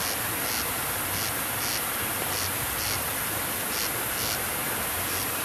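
Shallow stream flowing over a rock bed, a steady hiss of running water, with an insect chirping in short high pulses about twice a second.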